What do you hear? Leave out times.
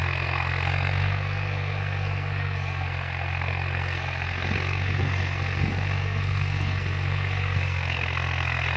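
Tractor engine running steadily under load as it pulls and drives a 10-foot Sonalika rotavator tilling a stubble field, a constant low drone with a grinding, noisy wash above it.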